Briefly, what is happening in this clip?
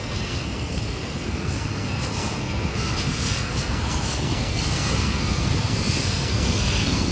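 Double-stack container train cars rolling past: a steady low rumble of wheels on rail.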